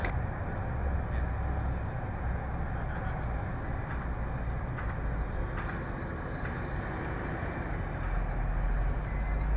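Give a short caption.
Idling emergency vehicles.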